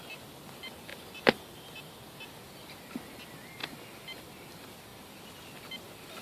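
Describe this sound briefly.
Fisher F22 metal detector giving faint short beeps as its coil is swept over a target it reads as non-iron, with a few sharp clicks.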